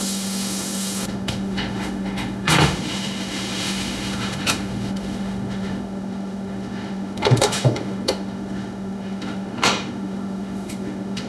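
A brief rush of water from the kitchen tap. Then a stainless steel saucepan clanks, loudest about two and a half seconds in, with a few more metal clinks of the pot and its lid against a glass-top electric stove later on.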